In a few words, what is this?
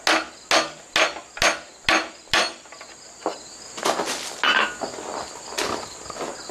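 hammer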